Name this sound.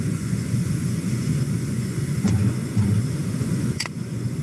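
mouse click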